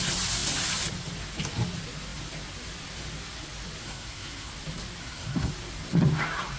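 Water spraying from a tap during fish cleaning, shut off suddenly about half a second in. Then a few scattered knocks and brief swishes follow, the loudest a thump about five and a half seconds in.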